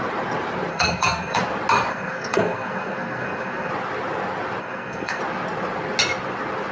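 Metal spoon clinking against glass while syrup is spooned from a glass bowl into glass tumblers: five light clinks about half a second in, then two fainter ones later.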